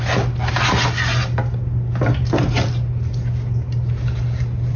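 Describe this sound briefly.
Handling of an ESC's cardboard box and foam packaging.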